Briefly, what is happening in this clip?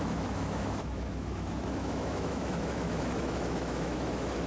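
Steady low drone of a large car ferry's engines and deck machinery, heard on the open deck.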